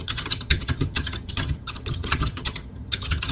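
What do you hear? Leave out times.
Typing on a computer keyboard: a fast, steady run of key clicks with a couple of brief pauses.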